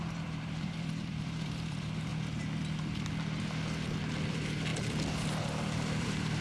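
Speed skates scraping and striking rough natural lake ice in a steady rhythm as a pack of marathon skaters comes closer, growing gently louder, over a steady low engine hum.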